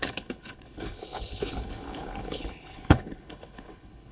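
Handling noise as the camera is moved about: rustling and scraping with a few clicks at the start and a sharp knock about three seconds in.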